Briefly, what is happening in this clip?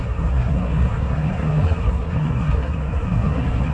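Jet boat running at speed: a steady engine drone under the rush of wind and water.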